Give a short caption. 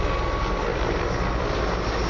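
Mil Mi-26T2 heavy-lift helicopter flying past: loud, steady noise of its eight-blade main rotor and twin turboshaft engines, with a faint thin high whine.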